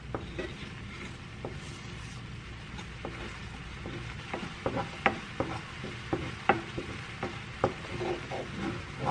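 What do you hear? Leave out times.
Wooden spatula stirring and scraping a thick, bubbling cream sauce in a nonstick frying pan.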